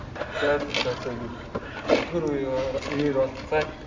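Speech: two people talking to each other.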